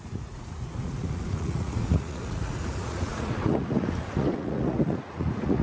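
Muddy floodwater rushing over rocky ledges in a swollen wadi, a steady wash of water noise, with wind buffeting the microphone. It grows gradually louder through the second half.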